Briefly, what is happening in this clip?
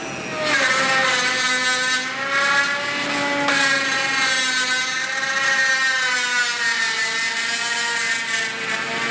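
Corded Dremel rotary tool with a plastic cutting bit spinning up with a rising whine.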